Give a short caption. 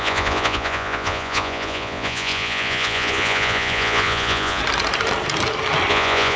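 H0-scale model passenger train rolling along the layout's track, a steady clatter of small metal wheels on rails and rail joints with a low motor hum beneath.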